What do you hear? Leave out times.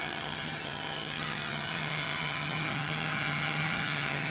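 Cordless electric dog clipper running steadily as it shaves through a Shih Tzu's matted coat around the neck and head.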